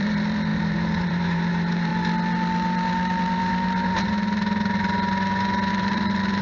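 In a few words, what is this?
race car engine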